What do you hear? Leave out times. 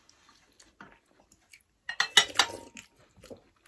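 Close-up eating sounds: chewing and mouth noises, with scattered clicks of a spoon and fingers against the plates.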